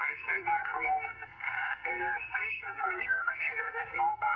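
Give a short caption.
Single-sideband voice received on 40 m, coming from a Yaesu FT-897 transceiver's speaker: thin, narrow-band speech over steady band hiss, the words not made out.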